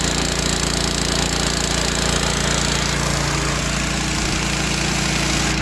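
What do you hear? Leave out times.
Gas-engine-driven Ingersoll Rand air compressor starting up: a few pulls.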